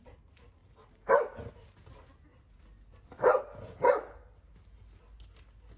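Golden retriever barking: three short, sharp barks, one alone and then two in quick succession about two seconds later.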